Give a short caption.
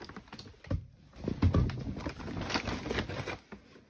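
Split firewood logs being handled and stacked on the floor, knocking together irregularly.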